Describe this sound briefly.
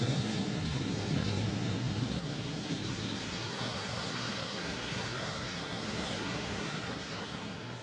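Jet airliner taking off.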